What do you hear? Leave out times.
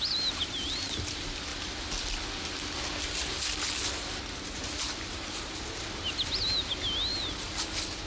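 Iberian wolf pups scuffing and crackling on dry gravel as they tug and chew at a prey carcass, in irregular clusters of sharp rustles.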